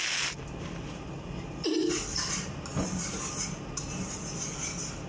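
Metal wire whisk stirring flour being dry-browned in a pan, with soft scraping and one sharp clink of the whisk against the pan about one and a half seconds in.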